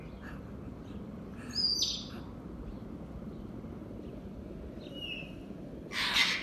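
African grey parrots calling: a few short, clear whistles and a harsh screech, spaced out over several seconds. A last sharp call is followed by the sound cutting off suddenly near the end.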